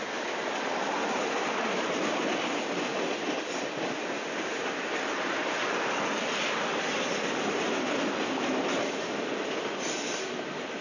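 Freight cars of a passing train rolling by: the steady clatter of steel wheels on rail, swelling and easing as the cars pass, with two brief high-pitched bursts near the end.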